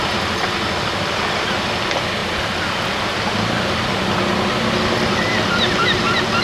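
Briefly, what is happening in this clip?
Steady outdoor background noise.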